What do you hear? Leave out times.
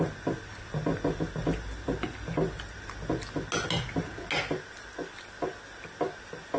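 A metal spoon stirring diced chicken in sweet soy sauce in a ceramic bowl, clinking against the bowl in irregular sharp clicks, a few loud ones among many light taps.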